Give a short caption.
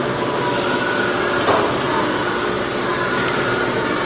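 Brewhouse machinery running steadily: a constant mechanical drone with several whining tones held through it.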